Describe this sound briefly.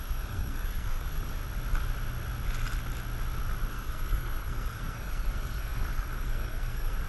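Outdoor ambience: a steady low rumble of wind on the microphone under a faint hiss, with a couple of faint ticks.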